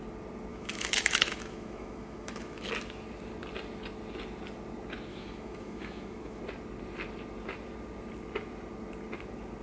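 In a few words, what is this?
eating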